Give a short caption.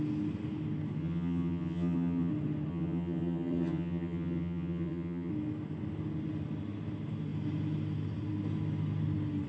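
Hydraulic excavator's diesel engine running steadily with a constant hum while the machine digs and swings its bucket.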